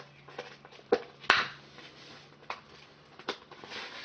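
Plastic blister packaging being handled and opened, giving a few sharp clicks and crackles, the loudest about one and a half seconds in, over a faint steady low hum.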